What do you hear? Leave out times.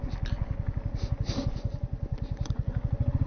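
Motorcycle engine running on the move, a fast low beat throughout.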